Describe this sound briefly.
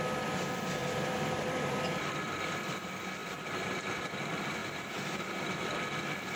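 XGJ560 ring-die sawdust pellet mills running under load: a loud, steady mechanical din with several steady whining tones.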